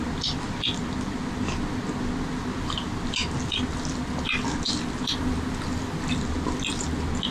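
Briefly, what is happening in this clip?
Close-miked eating of curry-soaked rice by hand.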